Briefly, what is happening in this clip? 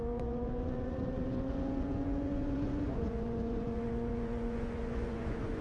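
Suzuki Hayabusa's inline-four engine under way.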